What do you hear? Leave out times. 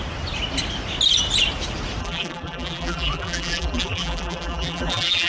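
Budgerigars chirping.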